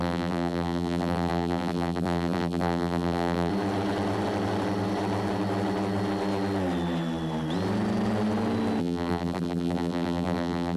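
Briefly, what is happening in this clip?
Brushless motors and 10-inch propellers of a 450-size quadcopter, heard from a camera mounted on its frame, humming loud and steady with a thin high whine above.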